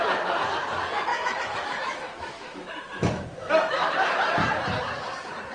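Audience laughing in two waves, with a break and a single thump just after three seconds.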